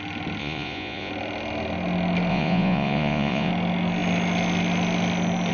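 Twin-tub washing machine's spin-dryer motor running after being switched on at the spin timer, getting louder over the first two seconds as the drum spins up, then holding a steady hum. It is working normally now that the faulty wiring has been replaced. A sharp click sounds just before the end.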